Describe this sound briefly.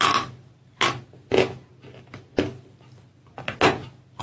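A block of white chalk being bitten and chewed.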